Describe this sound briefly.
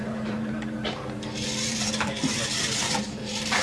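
Toy RC car driving on carpet: its small electric motor whirs in two main bursts, with a few sharp clicks and rattles.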